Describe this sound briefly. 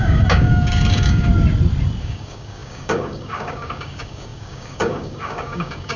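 Scattered metallic clicks and knocks as bolts and brackets are fitted to a hay feeder's red steel frame and sheet-metal panels.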